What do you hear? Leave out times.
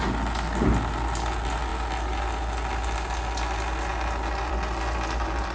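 Two-post car lift's hydraulic power unit running with a steady hum as the raised car is let down.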